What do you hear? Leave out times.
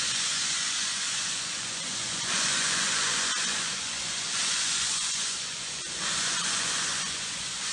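Steam hissing hard from the open cylinder drain cocks of BR Standard Class 4MT tank locomotive 80080 as it moves off slowly.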